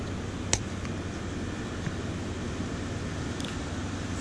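Steady low hum of a parking garage's background noise. About three quarters of a second in comes one sharp click, the latch of a small clear plastic tackle box snapping open, with a couple of faint plastic clicks later on.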